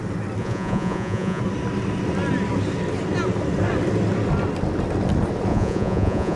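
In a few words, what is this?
bicycle ride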